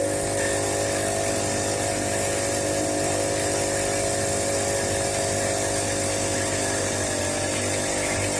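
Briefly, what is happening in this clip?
Small motorized-bicycle engine running steadily at an even speed.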